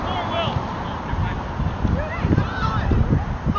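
Wind buffeting the camera microphone in uneven gusts, with many short calls in the distance.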